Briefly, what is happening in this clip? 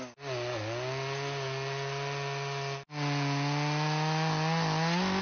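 Poulan Pro 18-inch two-stroke chainsaw cutting wood, its engine pitch rising and falling over and over as it revs and bogs under load.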